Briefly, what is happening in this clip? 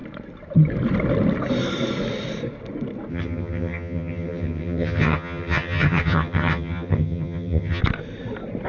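Scuba diver breathing through a regulator underwater.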